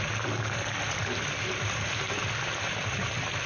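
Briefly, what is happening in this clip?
Mice frying in oil in a wok: a steady sizzle.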